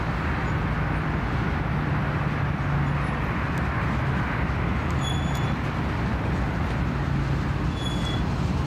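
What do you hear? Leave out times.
Freight train of covered hopper cars rolling past close by: a steady rumble of steel wheels on rail. Short faint high chirps are scattered through it.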